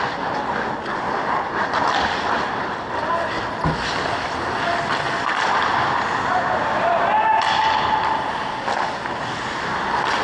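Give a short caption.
Indoor ice hockey rink: skate blades scraping and carving the ice.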